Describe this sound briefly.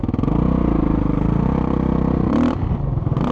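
Dirt bike engine heard from the rider's helmet camera, revving up and falling back again and again as the bike accelerates, shifts and slows for turns on a motocross track.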